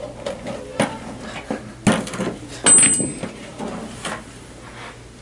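Sand being scooped and tipped into a plastic bucket: a run of knocks and scrapes, the loudest about two and three seconds in, one with a brief metallic ring, then quieter handling.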